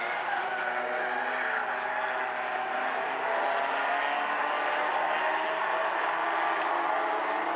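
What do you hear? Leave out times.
Several small four-cylinder compact race cars running laps of a paved oval. Their engines overlap, each one's pitch rising and falling as it revs through the turns and passes by.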